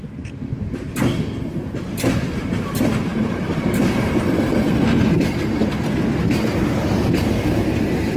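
PKP Energetyka overhead-line maintenance train passing close by. Its rumble grows louder as it approaches, with irregular sharp clacks of its wheels over rail joints. The sound cuts off abruptly at the end.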